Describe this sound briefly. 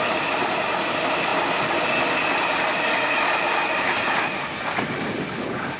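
Double-deck electric suburban train passing close by, its wheels rumbling on the rails under a steady high whine.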